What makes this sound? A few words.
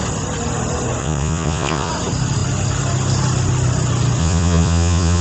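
engine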